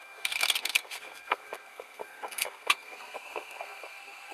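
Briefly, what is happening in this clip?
Small scissors snipping at tulle netting printed with plastic dots: irregular sharp snips and clicks.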